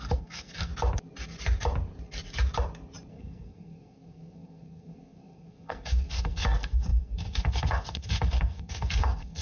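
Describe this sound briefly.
A chef's knife cutting on a wooden cutting board: scattered knocks as a bell pepper is sliced.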